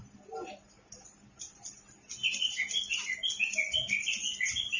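Barber's scissors snipping rapidly over a comb as the top of a short haircut is trimmed. The quick, even run of metallic chirps gets much louder about two seconds in.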